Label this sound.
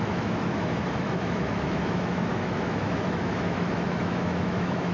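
ferry engine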